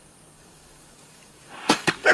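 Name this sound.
rustling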